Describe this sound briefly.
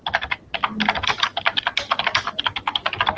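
Fast typing on a computer keyboard.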